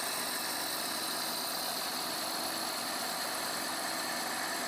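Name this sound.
milling machine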